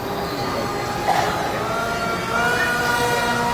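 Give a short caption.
Small electric motor of an indoor RC model flyer whining over a steady rush.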